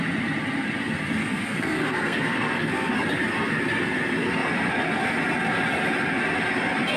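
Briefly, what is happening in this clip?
Crabs deep-frying in a wok of hot oil: a steady sizzle and bubbling, with a few sharp pops and crackles.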